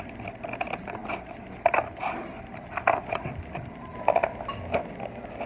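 Scissors cutting through a sheet of white paper in short, irregular snips, with the paper crackling as it is turned. The loudest cuts fall about one and a half, two and a half and four seconds in.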